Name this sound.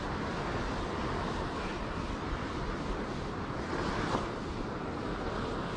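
wind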